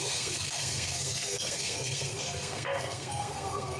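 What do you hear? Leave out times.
A metal spatula stirring and scraping mutton pieces around a large aluminium wok as they fry with a sizzle, with a few sharp scrapes or clinks, over a steady low hum.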